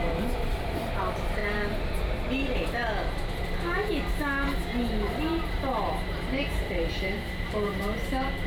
Cianjin District, Kaoshiung - inside the Trains
inside the MRT train, Sony PCM D50 + Soundman OKM II
高雄市 (Kaohsiung City), 中華民國, 20 April 2013, ~19:00